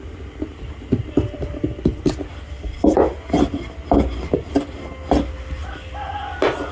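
Irregular taps and knocks on a wooden dough board as balls of dough are pressed flat by hand, the loudest a few about two and a half seconds in and two more near the end.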